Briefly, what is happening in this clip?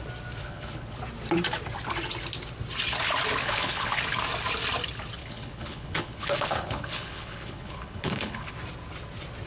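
A hand vegetable peeler scrapes a raw carrot in quick repeated strokes.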